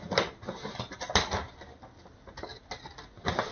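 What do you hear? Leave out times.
A paper cutting template being cut out: an irregular run of sharp snips and paper rustles, with brief quieter gaps.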